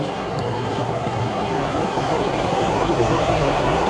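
Steady outdoor background noise with a faint low steady hum.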